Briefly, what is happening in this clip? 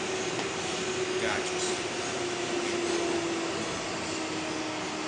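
Subway car riding at speed: a steady rumble with a droning tone that slowly drifts in pitch, and a few sharp clicks now and then.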